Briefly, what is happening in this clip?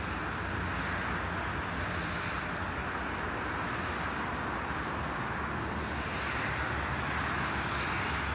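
Outdoor ambience: a steady rumble of road traffic.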